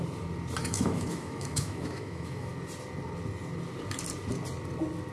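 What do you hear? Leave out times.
Hands mixing raw meat and sliced onions in a steel bowl: a soft squelching and rustling, broken by several sharp clinks of metal jewellery knocking against the bowl, over a steady hum.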